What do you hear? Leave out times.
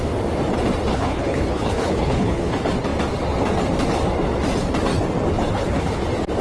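Passenger train running at speed, heard from inside the carriage: a steady rumble of wheels on the rails with scattered sharp clicks and clacks from the track.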